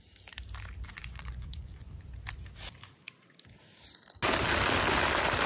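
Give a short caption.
Small crunches and crackles of fingers pressing peanut seeds into coir potting mix in plastic seedling trays.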